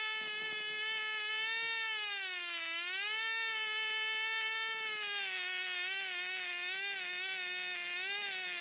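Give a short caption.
COX Tee Dee .010 two-stroke glow model engine running at high speed with its propeller spinning, a high-pitched buzz.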